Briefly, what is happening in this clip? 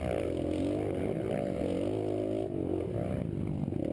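Small pit bike engine being ridden hard, revving up and down again and again, its pitch rising and falling with each burst of throttle and each ease-off. Heard close up from a camera mounted on the bike or helmet.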